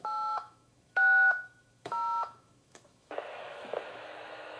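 DTMF touch-tones from a Retevis mobile radio's keypad microphone: three short two-note beeps under a second apart. These are the digits 8, 6 and 0 that finish dialing IRLP node number 2860. About three seconds in, a steady hiss with a low steady tone under it starts from the radio.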